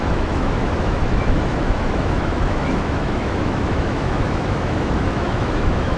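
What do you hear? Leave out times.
Sea surf washing steadily against a rocky, shingle shore.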